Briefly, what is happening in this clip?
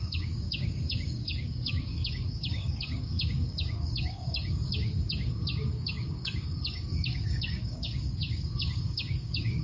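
Open countryside ambience.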